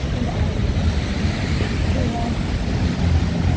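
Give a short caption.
Outdoor city street ambience: a steady low rumble and hiss, with faint voices of passers-by.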